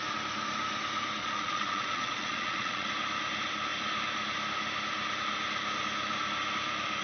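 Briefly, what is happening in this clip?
Stationary diesel engine running steadily, driving a band sawmill, with a steady high whine over the engine's running.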